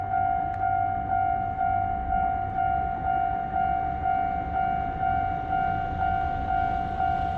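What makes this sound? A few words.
crossing bell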